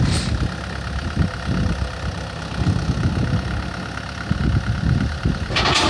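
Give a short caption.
Yanmar ViO70 mini excavator's diesel engine running as the machine crawls backwards down a tipped truck bed. Irregular sharp knocks and clanks come from its tracks and blade against the truck body.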